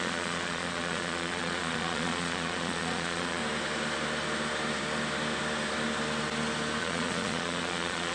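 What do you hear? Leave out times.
A belt-driven wheat flour mill and its 20 HP electric motor running steadily: a loud, even mechanical hum and rush with several steady tones.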